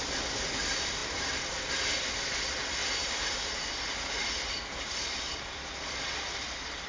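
Distant train moving away along the line: a low rumble under a high hiss of wheels on rail, slowly fading.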